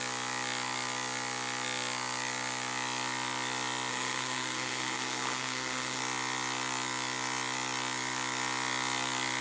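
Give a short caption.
Small 14 cc single-cylinder live steam engine with a metal flywheel running unloaded at high speed on about 40 psi of steam: a loud, steady, high-speed buzzing whir that holds one pitch throughout.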